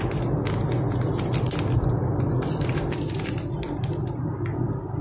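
Thin baking-type paper crinkling and rustling as hands fold it into a wrapper: quick small crackles, thick at first and thinning out near the end.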